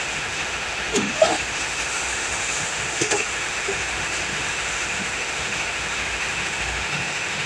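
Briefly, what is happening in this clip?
Scattered short, sharp clicks and knocks from hand work on the fittings in an excavator's pump and filter compartment during a filter change.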